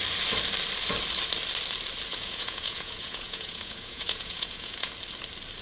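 Chopped onions sizzling faintly in oil in a stainless steel pot, the sizzle growing fainter, with a few light clicks as a wooden spoon stirs them. The onions are soft and just beginning to caramelize.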